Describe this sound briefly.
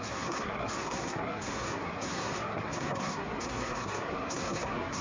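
Aerosol spray paint can hissing steadily as a dark base coat is sprayed onto a plastic cooler.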